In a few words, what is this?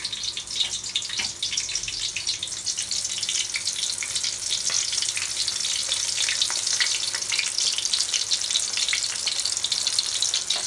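deep frying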